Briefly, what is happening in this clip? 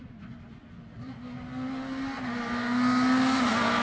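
Renault Clio 2 rally car's engine at full effort on a stage, revs rising and dropping through gear changes.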